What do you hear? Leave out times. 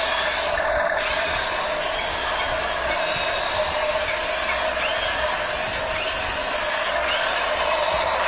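Toy RC tank's electric drive motors and plastic gearboxes whirring steadily, with a rattling, ratchet-like grind as it drives on a tiled floor.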